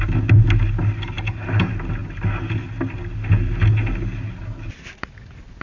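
Steady low wind rumble on the camera microphone, with scattered sharp clicks and knocks. It drops off abruptly about five seconds in, leaving a few faint footsteps on ice.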